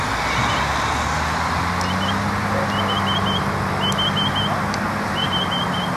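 Outdoor field ambience: wind rumble on the microphone over a steady low engine-like hum, with short high chirps in quick groups of three or four repeating about once a second.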